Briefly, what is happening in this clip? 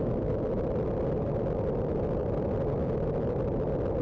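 Loud, steady roar of a waterfall pouring down close by, heard from right behind the curtain of falling water.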